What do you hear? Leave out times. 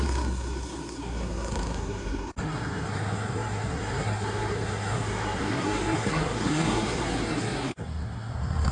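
Diesel tractor engines running as tractors haul heavily loaded sugarcane trolleys, a New Holland 3630 among them, with a steady low engine hum.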